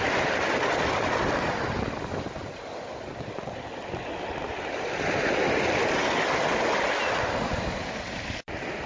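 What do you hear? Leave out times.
Ocean surf: waves washing in, rising and falling in two swells.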